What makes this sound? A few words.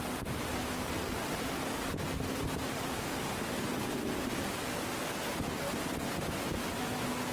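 fireworks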